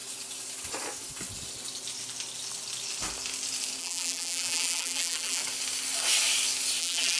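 Venison steak sizzling in hot oil in a nonstick frying pan while it is turned over with two forks, with a few faint clicks of the forks. The sizzle grows louder over the last few seconds as the uncooked side goes down onto the hot pan for a sear.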